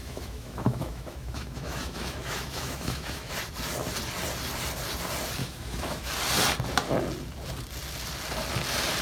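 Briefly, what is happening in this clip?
Wet squishing and squelching of a foam bath sponge being squeezed and kneaded by hand in a basin of thick shaving-cream lather, in irregular squeezes.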